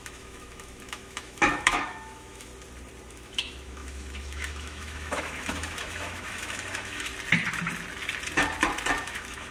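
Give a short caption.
Diced bell pepper and onion sizzling in olive oil in a nonstick frying pan.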